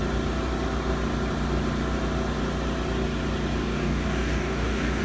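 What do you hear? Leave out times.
A running machine's steady low hum, with several held tones layered in it and no change in pitch or level.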